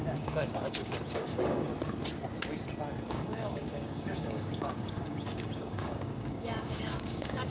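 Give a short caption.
Indistinct distant voices over a steady low background.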